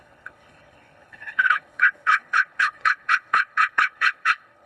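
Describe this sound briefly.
Turkey yelping.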